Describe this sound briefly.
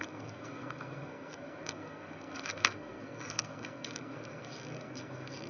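Light clicks and taps of cylindrical lithium-ion cells and a plastic cell holder being handled on a concrete surface.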